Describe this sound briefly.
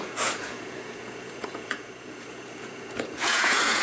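White plastic jukebox housing being turned over and handled on a wooden desk: irregular scraping and rubbing with a few clicks and knocks.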